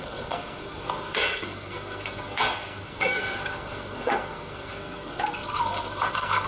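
Four sharp metallic knocks about a second or so apart as a tin can of condensed milk is emptied into a stainless steel bowl and set down, then milk poured from a carton into the empty tin, with a gurgling filling sound near the end.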